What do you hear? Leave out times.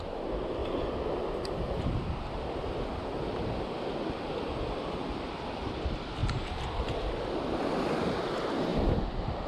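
Ocean surf breaking and washing up a sandy beach, swelling and easing in long surges, with wind buffeting the microphone.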